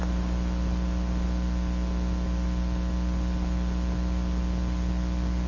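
Steady electrical mains hum, a low tone with a stack of even overtones, holding level throughout.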